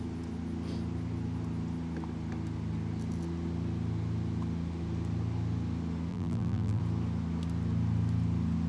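An engine idling with a steady low hum whose lowest note swells and eases about once a second.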